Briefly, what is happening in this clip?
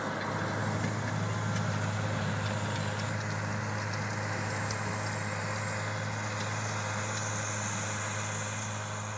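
John Deere tractor's diesel engine running steadily while pulling a disc harrow through soil.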